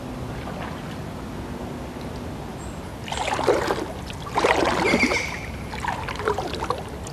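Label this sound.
paddle strokes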